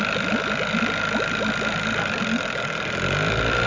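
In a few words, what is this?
motor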